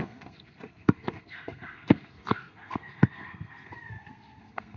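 Basketball bouncing on a concrete street several times as a player dribbles, the loudest bounce about two seconds in. A rooster crows in the background.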